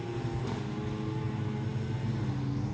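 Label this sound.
engine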